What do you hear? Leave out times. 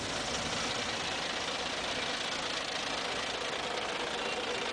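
Dense, slow road traffic with bus, truck and car engines and tyres running together.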